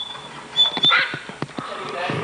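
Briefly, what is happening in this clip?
Crated dogs yipping and whimpering, short rising and falling calls repeated throughout, with a high thin whine coming and going.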